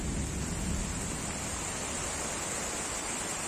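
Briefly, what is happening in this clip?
Heavy rain falling steadily.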